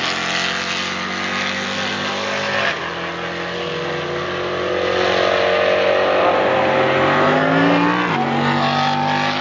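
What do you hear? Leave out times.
Racing car engines accelerating hard through the gears as cars pass on track.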